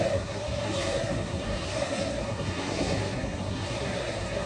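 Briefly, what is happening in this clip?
Norfolk Southern intermodal freight train's well cars rolling steadily past, with a continuous wheel squeal and the clack of wheels over the rail joints.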